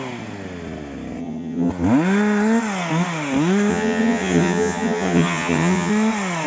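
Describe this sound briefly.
Two-stroke chainsaw switching between idle and full throttle while cutting branches and trunks of felled trees: four spells of high revs, the third broken into several short rev-ups, each falling back to idle.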